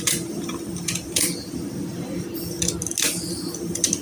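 Small kitchen knife slicing a bitter gourd held in the hand, crisp irregular cuts through the firm, ridged flesh, the loudest about one and a half seconds in and a little after three seconds.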